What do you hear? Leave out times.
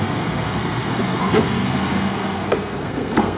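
Steady mechanical running noise of worksite machinery.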